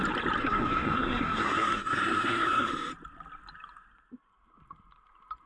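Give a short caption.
Scuba diver breathing underwater.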